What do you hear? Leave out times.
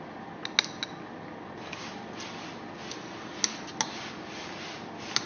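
A drink being sipped through a straw from a lidded glass jar: quiet, with several light, sharp clicks and taps of glass, lid and straw as the jar is handled.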